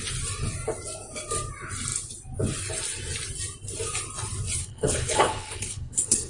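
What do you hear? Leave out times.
A hand mixing damp, crumbly flour-and-semolina dough in a glass bowl: faint, irregular squishing and rubbing with light clicks and taps against the glass.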